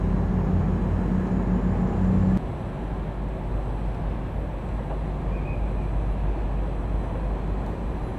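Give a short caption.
Diesel locomotive engine idling with a steady low hum.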